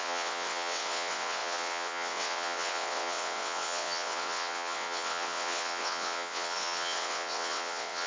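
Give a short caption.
Empty grain hopper cars of a freight train rolling past close by, a steady loud rumble of steel wheels on rail with clatter and thin, high wheel squeal.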